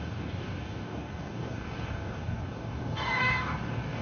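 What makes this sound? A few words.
road traffic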